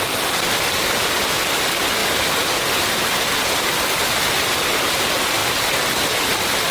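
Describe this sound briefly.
Artificial rain: water falling steadily in many thin streams from overhead bamboo tubes and splashing on a person and the wet rocks below, a steady rain-like hiss.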